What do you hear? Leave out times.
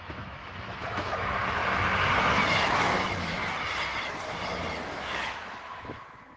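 A Great Western Railway Class 158 diesel multiple unit passing at speed.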